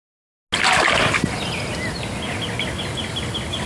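A brief noisy rustle with a sharp click about a second in, then a bird calling faintly in a rapid, even series of short high chirps, about six a second.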